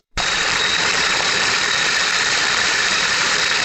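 Shrimp deep-frying in hot oil in a wok over a wood fire: a loud, steady sizzle, briefly cut to silence about a third of a second in.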